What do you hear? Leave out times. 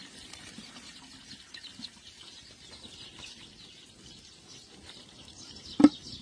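Boiling water and herb rice poured from a pot into a metal colander.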